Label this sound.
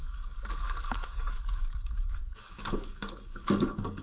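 fish handling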